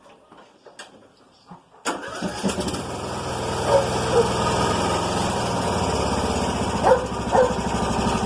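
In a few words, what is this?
chainsaw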